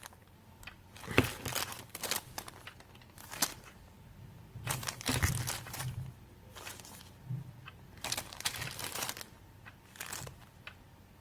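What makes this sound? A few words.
plastic bag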